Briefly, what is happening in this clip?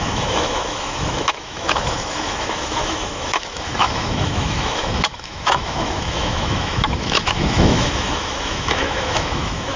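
Cross-country skis sliding and scraping over snow.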